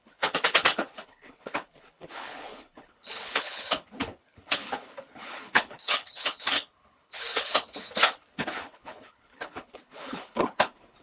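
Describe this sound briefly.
Wooden dowels and frame rails of a folding wooden rack being handled: dowels sliding and rubbing in their holes, with many light wooden knocks and clicks as the parts are fitted and folded.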